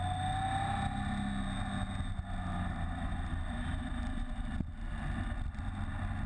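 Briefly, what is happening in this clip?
BMW K75's three-cylinder engine running under way, its revs rising and falling several times through the bends, heard from a camera mounted on the motorcycle's windshield.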